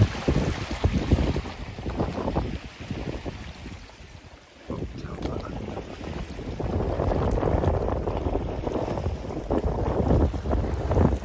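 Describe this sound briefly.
Wind gusting across the microphone over small waves lapping at the rocks.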